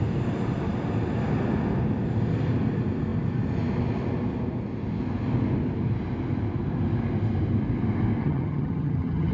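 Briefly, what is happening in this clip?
Airbus A319 jet engines spooling up for takeoff.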